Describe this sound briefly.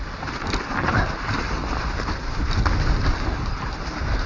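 Haibike Nduro e-mountain bike riding downhill over a snowy forest trail: a steady rush of tyre and wind noise with frequent rattles and knocks from the bike over bumps, and a couple of short squeaks.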